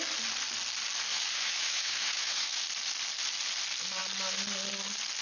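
Linguine and diced pancetta sizzling steadily in a hot frying pan while being stirred through with a wooden spoon.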